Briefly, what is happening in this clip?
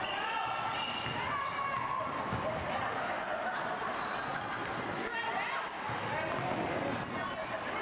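A basketball being dribbled on a hardwood gym floor, with sneakers squeaking, under steady crowd chatter in a large gymnasium.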